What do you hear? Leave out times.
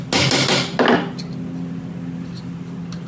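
Claw hammer tapping a small steel setting punch, setting eyelets along the edge of a knife sheath. The taps come in three quick bursts of about five sharp metal taps each, over a faint steady hum.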